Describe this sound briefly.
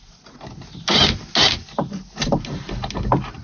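Irregular metallic clicks and knocks of a wrench and loose hardware as the nut on the gas cylinder's bottom mount is undone and the gas cylinder is pulled off the pilot control pedestal. The sounds come in short clusters with quiet gaps between them.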